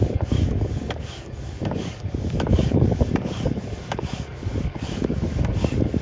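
Hand air pump worked in steady strokes, a little faster than one a second, each stroke with a rasping rush of air, inflating a Party Bana's inflatable podium toward 10 psi.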